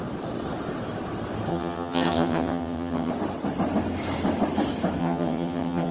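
Yellow Berlin U-Bahn train running into an underground station platform, its rumble growing. From about two seconds in, the wheels clack in a quick rhythm over the rail joints as the cars pass.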